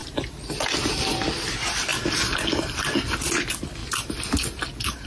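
A person biting into and chewing a battered fried dill pickle: faint, irregular crunching of the fried coating.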